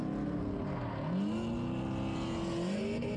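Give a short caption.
The LM7 5.3-litre LS V8 in a Mazda FC RX-7, heard from inside the cabin.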